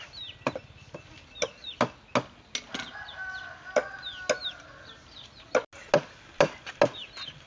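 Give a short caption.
Knife chopping the claws off raw chicken feet on a wooden chopping block.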